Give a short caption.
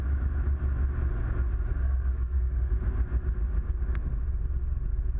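Chevy Nova's engine winding down after a drag-strip pass.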